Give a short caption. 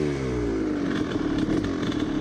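Dirt bike engine running steadily at low revs.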